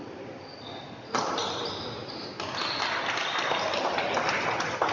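Badminton doubles rally in a sports hall: a sharp racket hit on the shuttlecock about a second in, with shoe squeaks on the court. Then a longer burst of dense crowd noise from the spectators, full of rapid clicks, as the rally ends.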